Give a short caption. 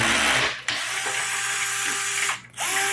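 Electric screwdriver backing screws out of the side of a printer fuser unit's plastic case. It runs in two spells.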